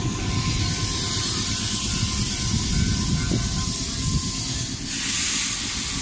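Nankai electric commuter train running alongside the platform, with a steady low wheel-and-rail rumble and a high hiss. The hiss grows louder about five seconds in.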